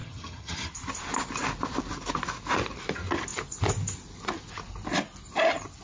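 Handling noise from a removed front shock absorber strut and its rubber dust boot worked by gloved hands: irregular clicks, knocks and rubbing, with the loudest knock about five and a half seconds in.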